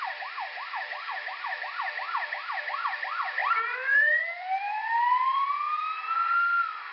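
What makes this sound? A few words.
siren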